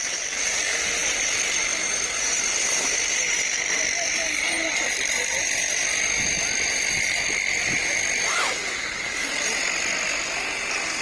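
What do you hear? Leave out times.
Steady outdoor ambience.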